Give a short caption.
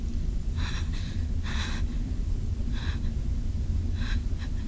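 A person's frightened, breathy gasps, about six short breaths.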